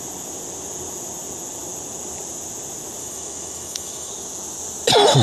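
A person coughs once, loud and harsh, about four and a half seconds in, over a steady high chorus of night insects such as crickets.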